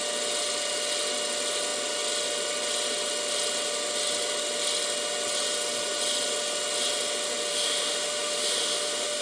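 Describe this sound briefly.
CNC lathe boring out a cast aluminium turbo compressor housing, with the cutting tool working under flood coolant.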